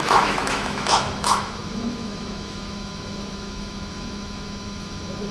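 Audience applause fading out just after the start, with a few last scattered claps over the next second or so, then a steady electrical hum.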